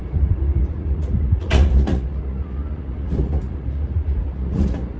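Uneven low rumble of wind buffeting a phone's microphone, with a few brief sharp sounds; the loudest comes a little under two seconds in.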